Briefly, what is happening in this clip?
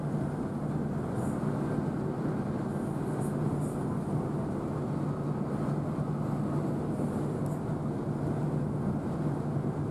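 Steady engine and road drone of a Hino RK8 coach bus under way, heard from inside the cabin, with a constant low hum.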